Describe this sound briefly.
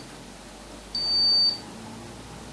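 Insulation resistance tester (Vici VC60B+) beeping at a steady high pitch during a 250 V insulation test of a variac.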